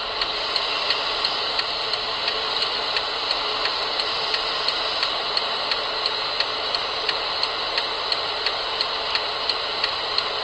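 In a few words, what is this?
ticking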